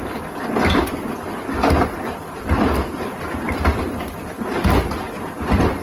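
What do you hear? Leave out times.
Beko WDR7543121S washer-dryer in its wash phase, the drum tumbling shirts through soapy water.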